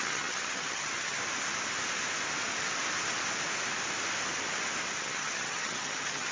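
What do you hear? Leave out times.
Freefall wind rushing over the microphone of a skydiver's camera: a loud, steady rush of noise that never lets up.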